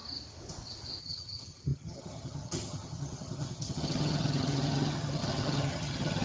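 A motor vehicle's engine, heard faintly at first and growing steadily louder as it approaches over several seconds.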